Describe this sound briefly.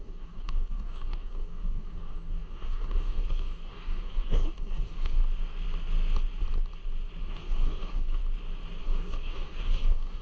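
Downhill mountain bike ridden down a dirt singletrack: tyres rumbling over dirt and rocks, with rattles and knocks from the bike, under a heavy low buffeting of wind on the helmet-mounted camera.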